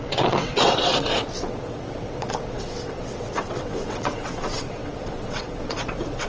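Small screws and a hand driver being worked into a metal RC car steering part: scattered faint clicks and scratches, with a few louder handling rustles in the first second.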